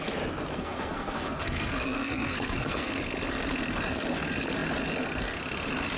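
Mountain bike rolling along a dirt trail: steady tyre rumble with rattles and clicks from the bike, and wind on the microphone. The noise grows brighter about one and a half seconds in.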